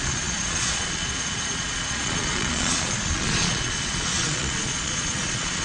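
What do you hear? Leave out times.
WFL M60 CNC mill-turn machine cutting a steel shaft with a milling tool: a steady mechanical hum and cutting noise with thin, high, steady whines.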